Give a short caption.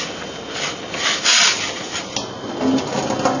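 A steel saucepan clatters as it is lifted and handled.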